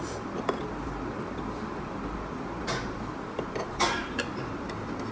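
Close-up eating sounds over a steady hiss: a few small mouth clicks and brief crisp rustles of a leafy green used as a noodle wrap, the loudest rustle about four seconds in.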